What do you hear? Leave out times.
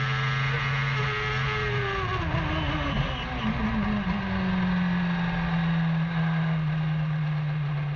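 Silver Car hillclimb race car engine heard loud from inside the cockpit, running hard at high revs.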